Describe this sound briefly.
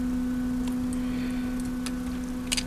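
A steady low hum, one unchanging tone with fainter higher overtones, under a few faint light clicks and taps from small plastic-and-metal CD mechanism parts being handled.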